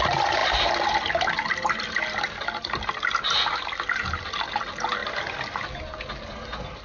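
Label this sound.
water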